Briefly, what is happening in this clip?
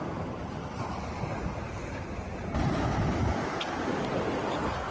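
Small sea waves washing and foaming over a rock shelf, with wind on the microphone.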